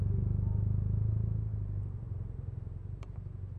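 Low, steady engine rumble of a motor vehicle that fades away from about halfway through. A short, loud crackle comes near the end.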